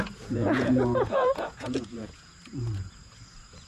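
A person's voice laughing and exclaiming without clear words, loudest in the first second and a half, then a short low vocal sound near the end.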